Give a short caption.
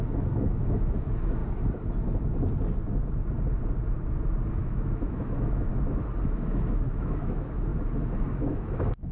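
Steady road and engine rumble of a car driving through city streets, heard from inside the cabin, broken by a few sudden brief dropouts.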